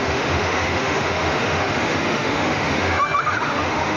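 Steady, loud rush of water from a surf-simulator wave machine, a sheet of pumped water pouring up the sloped ride surface.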